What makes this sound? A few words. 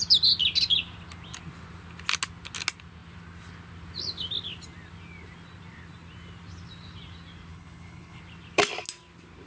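air rifle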